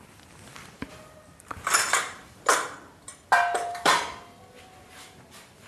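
A steel spoon clinking and knocking against a stainless steel mixing bowl, about five separate clinks in the middle of the stretch, one leaving a short metallic ring.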